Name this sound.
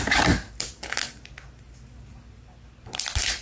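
foil wrapper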